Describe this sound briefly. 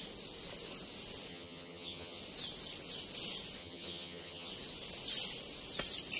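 Insect chorus.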